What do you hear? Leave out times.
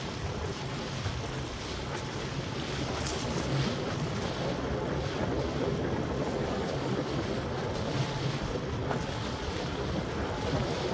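Wind buffeting the microphone and choppy lake water splashing against the hull of a small fishing boat under way, over a steady low hum.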